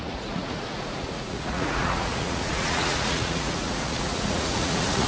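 Ocean surf, a rushing wash of waves that swells louder about one and a half seconds in and stays up.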